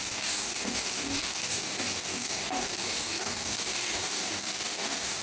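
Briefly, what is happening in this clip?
A wooden spatula stirs and scrapes a banana flower and cooked green gram stir-fry around a non-stick frying pan over a steady sizzle.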